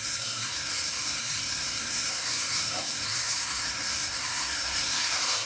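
Electric recovery winch on a Toyota Land Cruiser's front bumper running steadily under load, a continuous whirring hiss over a low engine hum, as it pulls the vehicle out of the mud.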